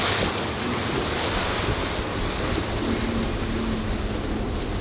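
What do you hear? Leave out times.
Outboard motors of center-console fishing boats running through rough inlet waves, with surf breaking and wind noise on the microphone.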